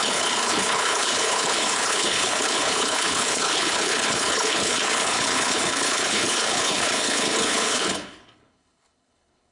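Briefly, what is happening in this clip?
Impact wrench hammering steadily as it drives a ball joint press, pressing a new ball joint into the steering knuckle.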